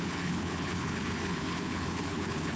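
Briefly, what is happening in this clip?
Kubota DC-93 combine harvester running steadily as it harvests rice, its engine and cutting and threshing machinery making a continuous, even drone with a low hum underneath.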